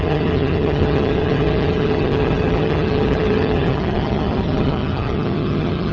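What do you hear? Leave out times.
Mariner 60 hp Bigfoot outboard running under way in good working order.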